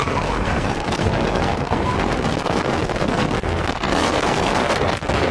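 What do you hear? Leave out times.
Wind buffeting the microphone of a camera moving alongside the riders: a steady rumbling hiss with crackle.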